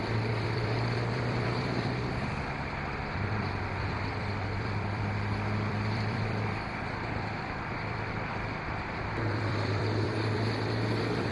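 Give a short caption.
Scania 143M's V8 diesel truck engine running at steady cruising speed, a low drone over road and wind noise. Its pitch steps to a new level several times.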